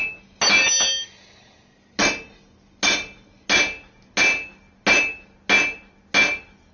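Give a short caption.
Hand hammer striking red-hot steel bar stock, drawing it out to a taper.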